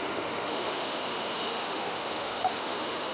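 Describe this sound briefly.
Shallow rocky stream running steadily.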